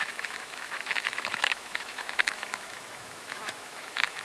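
Black wood ants feeding on the remains of a bun inside a paper bag: a fine, irregular crackling and rustling of paper with small sharp ticks. It is busiest early on, sparser for a second or so past the middle, then a sharper crackle comes near the end.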